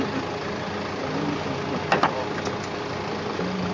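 A vehicle engine idling under steady background noise, with one short sharp click about two seconds in.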